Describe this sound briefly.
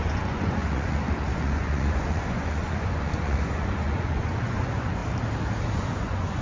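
Steady city road traffic: a continuous low rumble of cars, swelling and easing slowly as vehicles pass.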